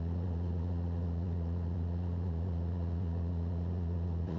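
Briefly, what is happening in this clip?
Jabiru J170's four-cylinder Jabiru 2200 engine and propeller running in cruise, heard inside the small cabin as a loud, steady drone.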